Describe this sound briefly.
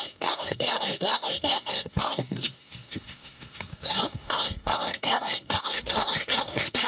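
A metal ladle scraping and clanking against a steel wok in quick repeated strokes as fried rice is stir-fried, with the rice sizzling underneath.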